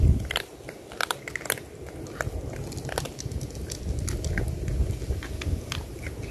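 Cats chewing and crunching food: irregular sharp crunches, denser in the first half, over a low rumble.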